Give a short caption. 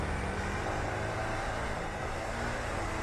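Single-cylinder four-stroke motorcycle engine running steadily at cruising speed, heard from the rider's own bike, mixed with steady wind and road noise on the camera microphone.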